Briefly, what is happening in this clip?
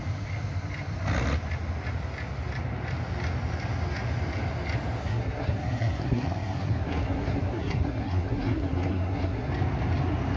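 TU2 narrow-gauge diesel locomotive approaching with a passenger train, its diesel engine rumbling steadily and growing louder as it draws close.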